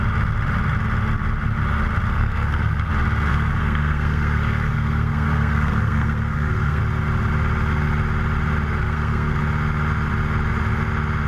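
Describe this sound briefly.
Luscombe light aircraft's piston engine and propeller at full takeoff power, a loud steady drone through the takeoff roll and lift-off.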